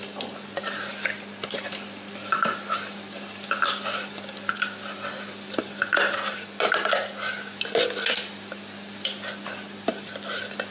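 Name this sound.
hand blender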